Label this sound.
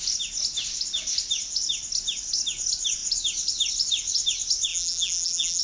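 insects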